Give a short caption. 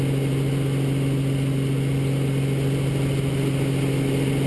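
Robinson R44 Raven II helicopter, its six-cylinder Lycoming engine and rotors heard from inside the cockpit: a loud, steady drone with a strong low hum that does not change while the helicopter lifts off and moves low over the airfield.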